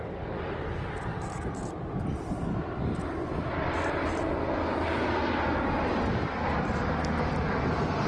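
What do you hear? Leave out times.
C-130 Hercules four-engine turboprop flying low overhead.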